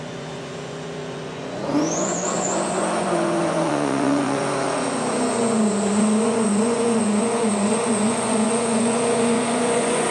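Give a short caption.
Chevrolet work-stock diesel pickup making a full-throttle pull down the track.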